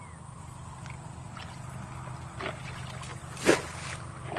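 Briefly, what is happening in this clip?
Muddy pond water being bailed out with a plastic basin to drain the pond for fish.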